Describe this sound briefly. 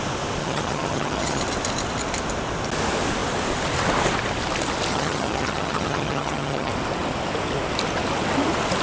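Gulf surf washing and breaking in shallow water, a steady rushing.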